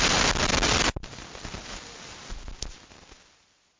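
Loud, distorted noise on the livestream's sound feed, with no speech in it. It cuts off abruptly about a second in. A fainter hiss follows, with one sharp crack near three seconds, then fades into dead silence.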